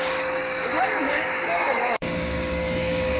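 Ryobi electric pressure washer running, a steady electric hum from its motor and pump with the hiss of the water jet. The sound breaks off for an instant about two seconds in and carries straight on.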